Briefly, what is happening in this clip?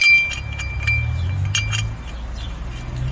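Steel bolts clinking and ringing against a new steel wheel bearing hub and brake disc as they are fitted by hand, about five separate ringing clinks.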